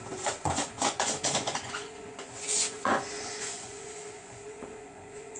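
Samsung WW11BB704DGW front-loading washing machine running its wash, the motor giving a steady whine as the drum turns. Laundry tumbles in the drum with scattered clicks and knocks in the first half, and one sharper knock about two and a half seconds in.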